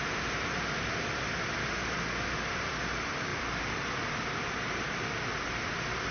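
Car wash spray arches blasting water onto a car, a loud steady hiss of spray mixed with the hum of the wash machinery. A brief, louder, sharper sound cuts in near the end.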